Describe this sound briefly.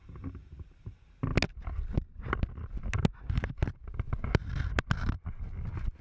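A crocodile holding an action camera in its jaws.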